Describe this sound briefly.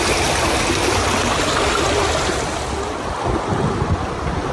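Shallow river water rushing and gurgling over rocks.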